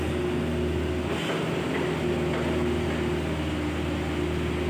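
U-50 mini excavator's diesel engine running steadily while it digs soil, with a brief knock about one and a half seconds in.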